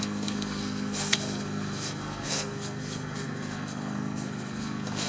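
A steady low hum, with several short scratchy strokes of a small watercolour brush being dragged over rough watercolour paper.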